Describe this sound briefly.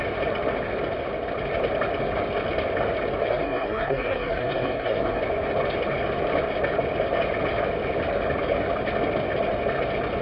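Steady, unchanging background drone and hiss with no distinct events.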